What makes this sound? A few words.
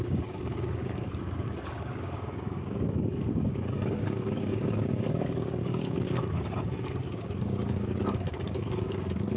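motorcycle engine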